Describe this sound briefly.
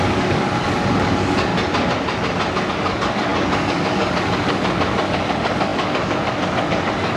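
Caterpillar 330D L hydraulic excavator's diesel engine running steadily under working load as the machine swings its bucket over the dump truck and back.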